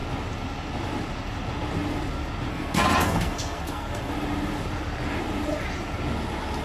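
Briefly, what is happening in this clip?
Tow truck engine running steadily in the background.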